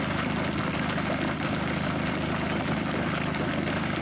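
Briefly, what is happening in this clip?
Quarter-horsepower floating pond fountain running, its spray falling back onto the pond in a steady, unbroken rush.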